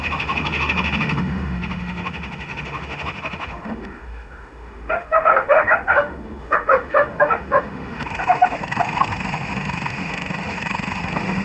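Small hand file rasping on a small metal trigger part clamped in a vise: about a dozen quick, short strokes in two runs near the middle, over a faint steady background hum.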